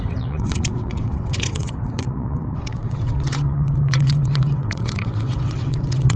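Green painter's tape being peeled off and crumpled by hand, with a run of irregular crackles, over a steady low hum.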